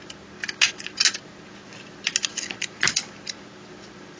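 Small, sharp clicks and taps of metal pry tools and tweezers against the opened Samsung Galaxy A51's board, shields and connectors, in irregular clusters, the loudest about three seconds in.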